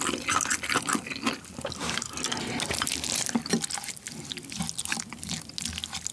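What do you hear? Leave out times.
Close-miked eating sounds of pork-belly kimchi stew: wet chewing and slurping from a spoon, with spoon clinks on the bowl.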